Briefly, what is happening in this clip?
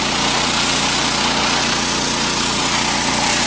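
Gas-engine pressure washer running steadily while its wand's water jet hisses against the asphalt road.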